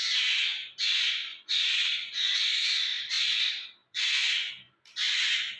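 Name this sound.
koel chick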